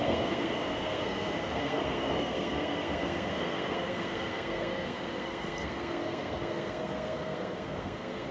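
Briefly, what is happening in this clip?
BTS Skytrain electric train running on the rails, a steady broad rolling noise.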